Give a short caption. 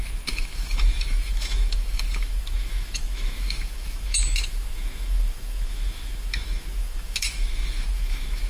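Scattered light clicks and knocks over a steady low rumble.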